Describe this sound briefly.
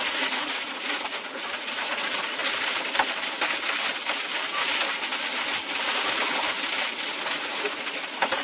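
A faint, steady high hiss with light scratches and small ticks from a hot wood-burning pen tip being drawn over oak as letters are burnt in.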